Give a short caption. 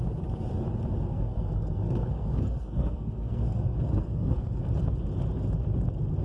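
A car driving on a dirt and gravel road: a steady low rumble of engine and tyres, with wind noise on the microphone.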